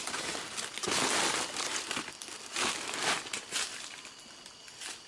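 Irregular rustling and crinkling: a run of short scraping, crumpling noises that thins out after about four seconds.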